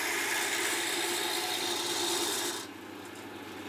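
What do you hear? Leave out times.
A gouge chisel cutting a spinning wooden blank on a GMC ML100 wood lathe, roughing it down to a cylinder with an unsharpened tool. It makes a steady rasping scrape in three long passes.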